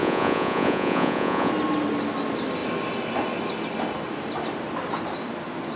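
A Seibu 4000 series electric train rolls slowly alongside the platform as it comes in to stop, its wheels rumbling on the rails with a faint squeal, gradually getting quieter. About halfway through there is a high hiss lasting about two seconds.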